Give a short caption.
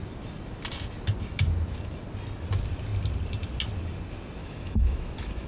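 Scattered metallic clicks and knocks from parts of a circular sock knitting machine being handled.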